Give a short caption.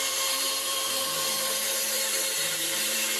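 Band saw running steadily, its blade cutting a curve through a plywood board.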